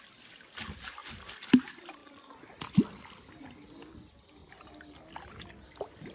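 Water splashing and trickling as small fish are let go back into the pond, with sharp splashes about one and a half and two and a half seconds in.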